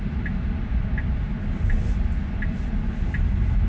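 Car turn-signal indicator ticking evenly, about one tick every 0.7 seconds, over a steady low rumble inside the cabin of a car stopped at a turn.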